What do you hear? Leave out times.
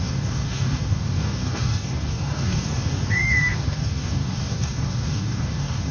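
Outdoor ambience: a steady low rumble and a steady high-pitched whine.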